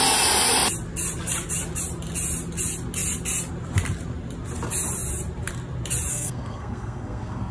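Handheld power tool cutting a flat steel bar, a steady hiss that stops abruptly about half a second in. Quieter rustling and a few light clicks follow.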